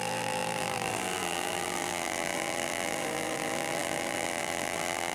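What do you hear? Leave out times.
Yuzhoukee YZ105 105cc two-stroke chainsaw running at high revs while cutting a log.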